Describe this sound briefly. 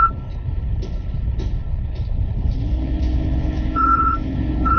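A Volvo compact excavator's diesel engine running.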